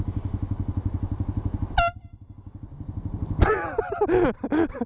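Motorcycle engine idling with an even throb, cut by one very short toot of a handlebar-mounted canned marine air horn about one and a half seconds in. From about three seconds in, loud, chopped air horn blasts over the engine as the bike moves off.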